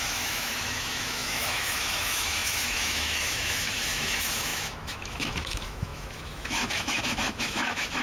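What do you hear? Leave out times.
Hand-pump pressure sprayer hissing cleaning solution onto bus seat upholstery.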